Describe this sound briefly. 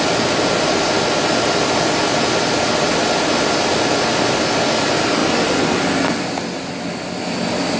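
American Standard Heritage 12 central air conditioner's outdoor condensing unit running: a steady rush of air from the condenser fan over a low, even hum.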